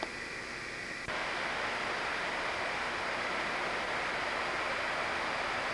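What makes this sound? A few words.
hiss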